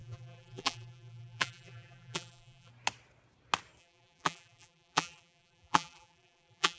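Hatchet chopping down again and again to smash an iPod on the ground: nine sharp strikes, about one every three-quarters of a second.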